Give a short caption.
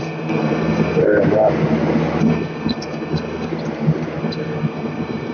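Laboratory glassware clinking a handful of times, sharp single clicks spread out over a steady low hum, as a glass separatory funnel and beaker are handled.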